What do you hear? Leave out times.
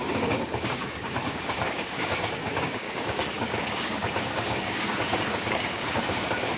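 Diesel-hauled passenger express train passing close by at high speed.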